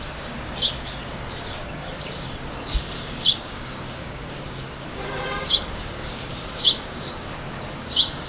Ambiencia de Freixe de Espada a Cinta. Mapa Sonoro do Rio Douro. Freixe de Espada a Cinta soundscape. Douro River Soundmap
Freixo de Espada À Cinta, Portugal